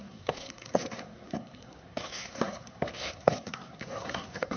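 A spoon stirring wet rice flour into sugar syrup in a metal pot, knocking and scraping against the pot's sides in irregular clicks about twice a second.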